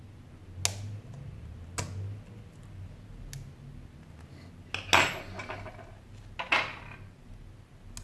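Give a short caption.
Small metal hand tools clicking and scraping against an opened smartphone's frame and parts: a handful of sharp, separate clicks.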